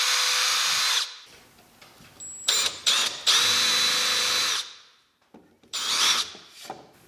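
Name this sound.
drill press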